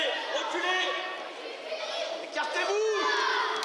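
Several high voices shouting and calling out across an indoor sports hall, with one long rising-and-falling call about three seconds in.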